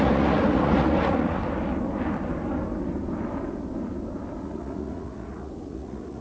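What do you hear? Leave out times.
Aircraft flying past.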